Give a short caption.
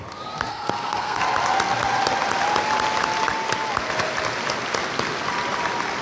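Audience applause from the stands.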